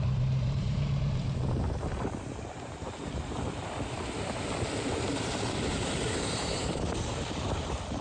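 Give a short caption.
Lifted Ford Excursion super jeep on oversized low-pressure tyres pulling away.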